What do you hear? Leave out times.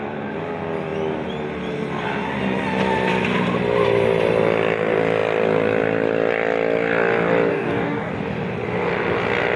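Racing motorcycle engines running at high revs as several bikes go by, their pitch sweeping up and down with each pass.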